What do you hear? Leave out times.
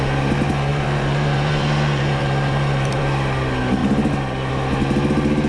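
Dirt bike engine under way on a rough trail.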